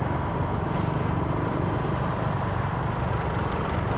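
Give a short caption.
Motorcycle engine running while riding, with road and wind noise.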